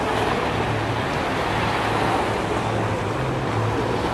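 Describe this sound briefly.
Sea waves washing along the shore, with wind blowing on the microphone.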